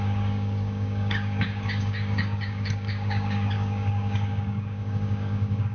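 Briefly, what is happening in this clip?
A steady low hum from a running appliance.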